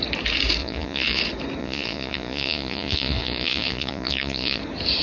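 Someone chewing a mouthful of salad with lettuce and croutons, faint, irregular soft crunches.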